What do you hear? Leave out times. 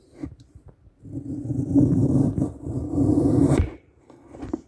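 Glitter-coated floral foam crushed by hand.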